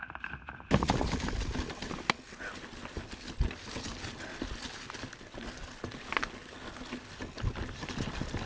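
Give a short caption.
Mountain bike rolling over rocky singletrack: tyres on dirt and rock with a constant clatter of knocks and rattles from the bike as it hits rocks and roots.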